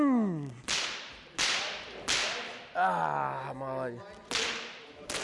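A dog trainer's whip cracking about eight times, less than a second apart, each crack sharp and ringing briefly in the hall. The whip is worked as pressure on a shepherd dog while it grips a bite pillow. Two drawn-out vocal cries come between the cracks, one at the start and one about two and a half seconds in.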